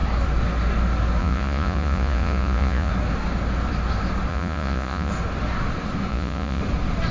內湖區紫陽里, Taipei City - Neihu Line (Taipei Metro)
from Gangqian Station to Wende Station, then Go outside to the station, Traffic Sound
Please turn up the volume a little. Binaural recordings, Sony PCM D100+ Soundman OKM II
Neihu District, Taipei City, Taiwan, 12 April 2014, 19:34